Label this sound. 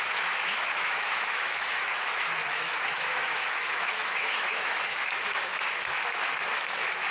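applause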